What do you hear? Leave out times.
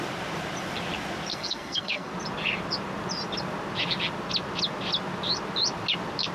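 Small songbirds chirping.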